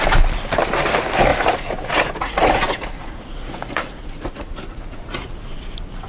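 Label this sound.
plastic bag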